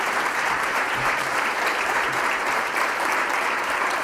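Audience of dinner guests applauding steadily.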